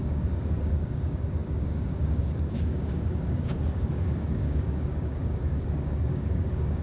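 Steady low rumble of road and engine noise inside a moving car's cabin at highway speed, with a few faint ticks around two and a half and three and a half seconds in.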